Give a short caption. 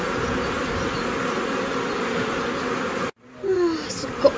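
Western honeybees buzzing over an opened hive: a steady mass hum from the colony, with single bees flying close by whose buzz swoops up and down in pitch.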